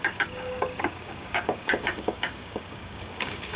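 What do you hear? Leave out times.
Quick, irregular clicks and taps in small clusters: an awl point pricking the sheetrock through the mounting holes of a plastic sprinkler controller held against the wall, marking where to drill.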